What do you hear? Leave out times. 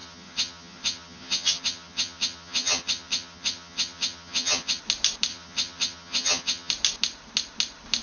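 Hair-cutting scissors snipping close by in a long, steady run while thinning a baby's bangs.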